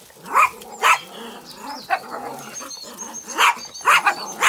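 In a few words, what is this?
dog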